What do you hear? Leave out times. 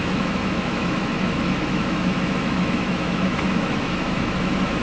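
Car driving slowly with its engine running steadily, a low steady hum over even road and wind noise, as it tows a skier on a rope.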